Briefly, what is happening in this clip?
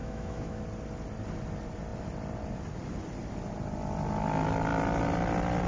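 Motorcycle engine under the opening.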